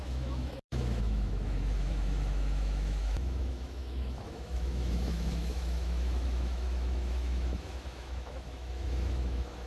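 Low rumble of a moving road vehicle heard from on board, with wind buffeting the microphone. The sound cuts out completely for an instant about a second in, then returns.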